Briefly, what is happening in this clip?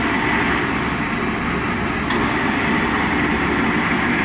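Drive motors and gearboxes of a 150-ton welding rotator running as its travelling trolley rolls along its rails and its rollers turn: a steady mechanical hum with a thin high whine.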